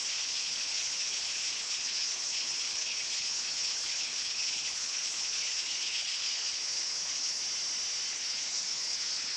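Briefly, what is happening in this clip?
Plasma cutter torch cutting through steel plate: a loud, steady, high-pitched hiss from the arc that carries on unbroken.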